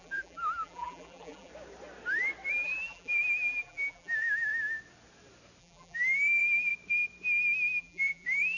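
A person whistling. A few short notes come first, then two phrases that each swoop upward into high, warbling held notes, with a short pause between the two.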